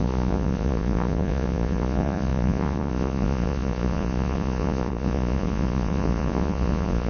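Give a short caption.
Bus engine running at a steady cruising speed, heard from the driver's cabin: an even low hum over steady tyre and road noise that neither rises nor falls.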